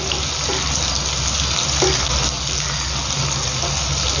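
Turkey berries, small onions, garlic and green chillies sizzling as they sauté in hot oil in a pan, a steady frying hiss with scattered small crackles. A steady low hum runs beneath it.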